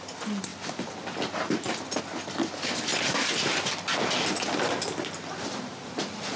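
Rummaging through a pile of clothes and bags: irregular rustling with small knocks and clicks, busiest in the middle.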